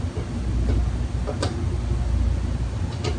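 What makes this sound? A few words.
cat toy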